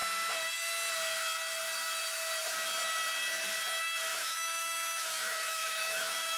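Suction fan of a JJX-TECH toy RC wall-climbing car running steadily, a loud, high-pitched whine over a rushing hiss, holding the car against the wall as it drives.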